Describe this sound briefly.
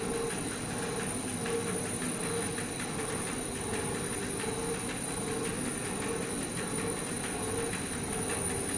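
DABA DBGS-370B label finishing machine running: a steady mechanical hum with a rhythmic pulse and fast fine ticking under a thin high whine.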